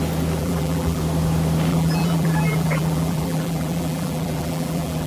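A steady low mechanical hum, with a short run of brief high notes at changing pitches about two to three seconds in.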